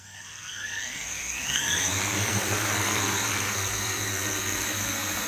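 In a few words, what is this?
drone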